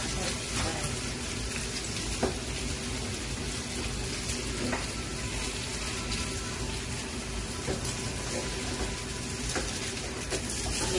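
Potato and vegetable pancakes frying in oil in a frying pan, a steady sizzle, with a few faint taps of the spatula and chopsticks against the pan.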